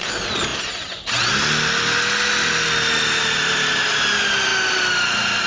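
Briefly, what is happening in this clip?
Corded electric drill boring out the broken hickory handle wedged in an axe head's eye, running in long spells with its motor pitch sagging under load and climbing again as it eases off.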